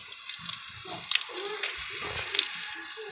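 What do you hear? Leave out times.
Food frying in hot oil in a wok: a steady sizzle dotted with many small sharp crackles.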